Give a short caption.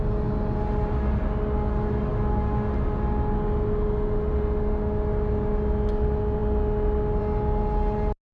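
Ship's engine-room machinery running: a loud, steady drone with a deep rumble and a steady hum of several tones.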